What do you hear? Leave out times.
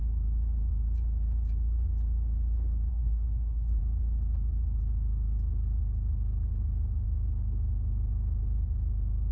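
A car's engine and road noise heard from inside the moving car.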